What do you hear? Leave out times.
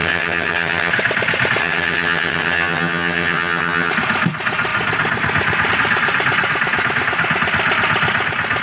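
Small fishing boat's engine running steadily, a fast even pulse with no change in speed.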